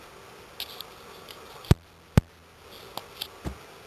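A handful of short, sharp clicks and knocks over a quiet room background, the two loudest close together about halfway through.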